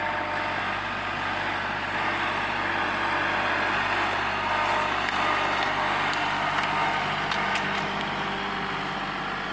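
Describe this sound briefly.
Kubota L3901 compact tractor's three-cylinder diesel engine running steadily under loader work.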